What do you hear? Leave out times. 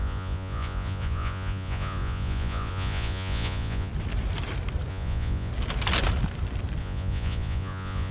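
Small twig campfire crackling, with a few sharp snaps.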